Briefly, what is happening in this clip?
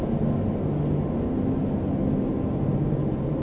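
Dark ambient drone.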